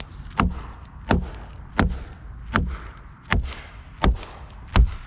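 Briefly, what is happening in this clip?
Hatchet chopping a dead branch into lengths on the ground.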